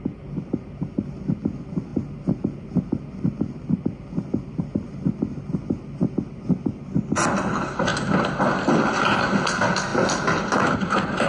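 Running footsteps on a hard cellar floor, quick and regular thuds, picked up by a handheld camera as its wearer flees down a corridor. About seven seconds in, a louder rushing, rustling noise joins the steps.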